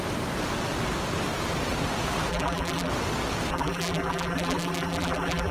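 Fast-flowing mountain stream rushing steadily, an even wash of water noise with no breaks.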